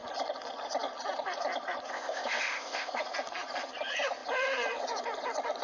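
A flock of northern shoveler ducks calling, many quacks and calls overlapping in a continuous chatter.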